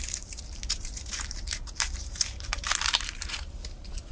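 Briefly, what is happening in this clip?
Egg tarts being bitten and chewed close to a clip-on microphone: the flaky pastry crust crunching and crackling in many small crisp bites.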